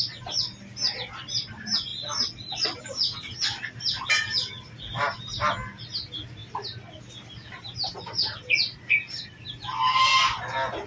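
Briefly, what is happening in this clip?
Chickens clucking.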